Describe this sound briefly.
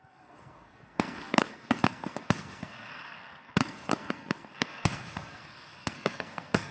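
Aerial fireworks display: shells bursting in a rapid run of bangs and crackles.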